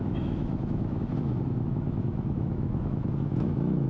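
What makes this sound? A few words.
motorcycle engine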